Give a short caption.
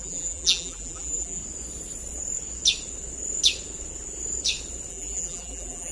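Insects keep up a steady high-pitched drone.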